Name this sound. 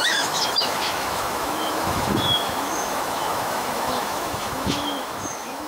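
birds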